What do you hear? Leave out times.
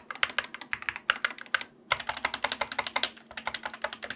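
Fast typing on a compact mechanical keyboard fitted with Gateron optical linear switches, in runs of rapid key clacks broken by brief pauses. A faint steady hum sits underneath.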